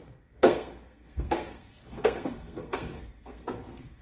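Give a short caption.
Plastic diffuser frame of an LCD TV's LED backlight being fitted back over the diffuser sheets: a series of sharp plastic clicks and knocks as it is pressed into place.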